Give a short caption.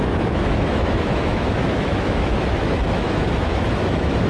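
Ocean surf breaking on a flat sandy beach: a steady rushing wash, with low wind rumble on the microphone now and then.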